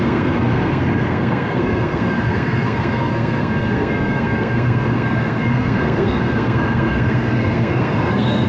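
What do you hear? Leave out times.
Container flat wagons of a long freight train rolling past at reduced speed: a steady rumble of steel wheels on rail with a thin, steady high whine over it.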